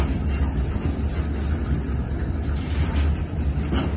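Loaded Falns bogie hopper wagons of a heavy coal train rolling past: a steady low rumble of wheels on rail. A sharp clack sounds right at the start and another about four seconds in.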